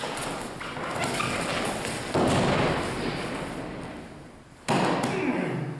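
Two loud thuds on a foam mat, about two and a half seconds apart: the first is an aikido partner's body landing as he takes the fall from a kotegaeshi wrist throw, the second a slap on the mat while he is held in the pin.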